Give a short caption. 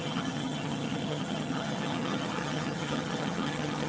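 Bench drill press motor running steadily with a constant hum and whine while its bit bores a small mast hole into a wooden model ship hull.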